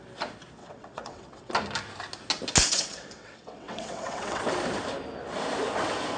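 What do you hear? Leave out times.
A sliding screen door or window rattling and clicking in its track as it is slid open.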